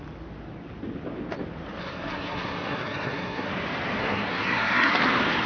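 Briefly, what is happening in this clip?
Road traffic passing.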